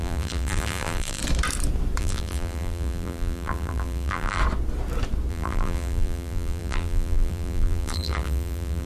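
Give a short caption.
Scattered light clicks and taps of handling on a workbench.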